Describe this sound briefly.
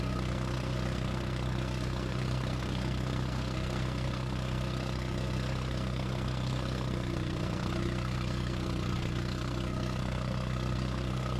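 Pump boat's engine running steadily under way, a constant droning hum.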